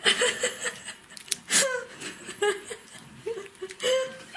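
Soft giggling and laughter in short bursts, with a few quiet voice sounds.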